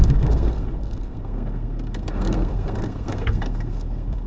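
Land Rover Defender 110 crawling slowly over a rocky track: a low engine rumble under many small crackles and crunches of stones beneath the tyres, loudest in the first second.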